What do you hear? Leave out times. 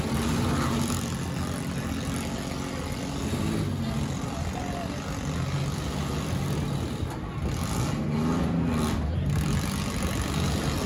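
Several demolition derby cars' engines running and revving together.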